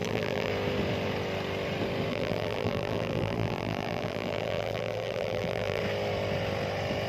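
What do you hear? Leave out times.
Honda four-stroke brush cutter engine running steadily under load, driving a weeder attachment whose tines churn through the soil.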